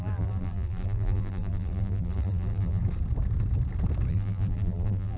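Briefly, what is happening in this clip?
Wind buffeting the microphone of a camera on a parasail in flight: a steady low rumble that swells and eases.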